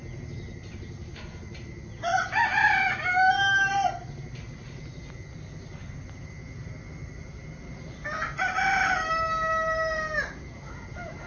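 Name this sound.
rooster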